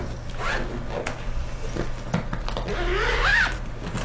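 Zipper on a bag or case pulled shut in several quick strokes, as things are packed to leave. Near the end there is a short, louder squeak that rises in pitch.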